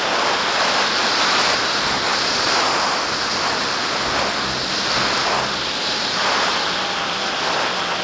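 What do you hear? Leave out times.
Steady rushing of wind and propeller noise picked up by the onboard camera of a fixed-wing FPV model plane in flight.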